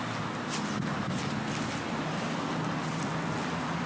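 Outdoor ambience: a steady faint hiss, with two soft thumps about a second in and a few faint high ticks.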